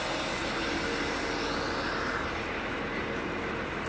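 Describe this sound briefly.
Truck-mounted water well drilling rig running steadily under test: a constant heavy engine drone with a steady whine over it.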